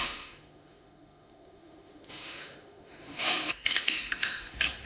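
Mayonnaise squeezed from a soft plastic pouch, a short sputtering squirt at the start. Later come a run of short rubbing and knocking handling noises.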